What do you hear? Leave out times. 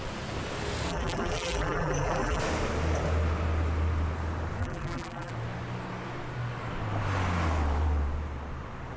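Street traffic: car engines and tyre noise.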